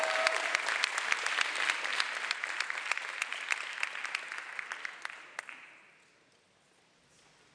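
An audience applauding, the clapping thinning out and dying away over about six seconds.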